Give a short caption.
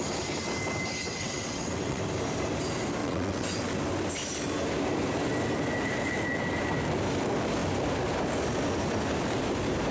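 Freight train of autorack cars rolling past, a steady loud noise of steel wheels on rail, with brief high wheel squeals a few times.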